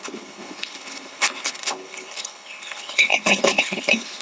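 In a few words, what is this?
kitchenware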